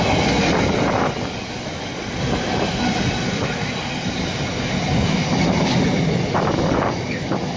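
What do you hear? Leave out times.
Container freight train's loaded flat wagons rolling steadily past, with a continuous rumble of wheels on rails and irregular clicks and clacks as the wheels run over rail joints.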